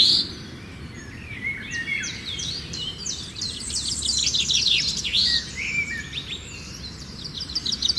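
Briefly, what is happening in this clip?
Several birds singing and calling over one another.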